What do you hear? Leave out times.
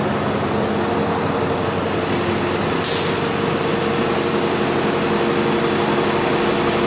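Double-decker bus running by with a steady whine from its engine cooling fan over the engine noise.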